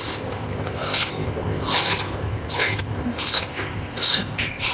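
Clothes hangers scraping along a metal clothing rail as garments are pushed aside one by one, about seven short scrapes roughly evenly spaced.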